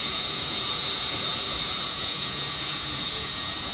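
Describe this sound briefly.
Large vertical band saw cutting through a mahogany log.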